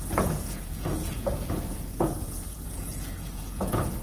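Chopped onions sizzling in olive oil and clam juice in a skillet, with a wooden spoon stirring and scraping the pan in about four short strokes.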